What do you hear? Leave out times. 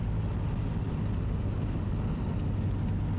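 Single-engine light plane's piston engine and propeller droning steadily, heard inside the cockpit on final approach to landing.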